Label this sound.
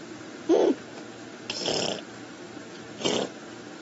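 toddler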